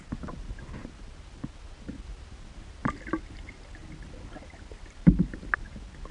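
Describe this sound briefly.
Muffled water noise heard by a camera submerged beside a kayak's hull: a steady low rumble of water moving past.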